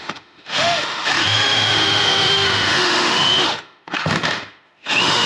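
Cordless DeWalt drill boring Kreg pocket holes into plywood through a pocket-hole jig: a steady whining run of about three seconds, a short blip, then a second run starting near the end.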